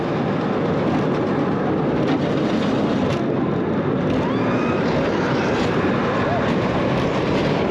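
Steel roller coaster train running along its track, heard from the front seat: a steady loud rush of wind on the microphone mixed with the rumble of the wheels on the rails.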